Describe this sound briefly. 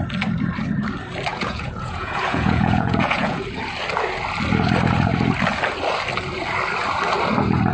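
Sea water splashing and rushing along the side of a small outrigger fishing boat.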